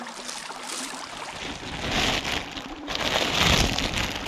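A rushing outdoor noise that is quiet at first and swells twice in the second half.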